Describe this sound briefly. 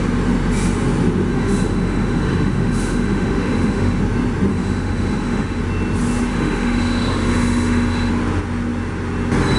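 Steady low diesel rumble of a passenger train.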